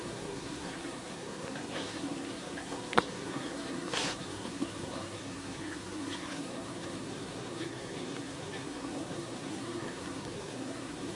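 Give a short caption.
Aquarium running with a steady low hum.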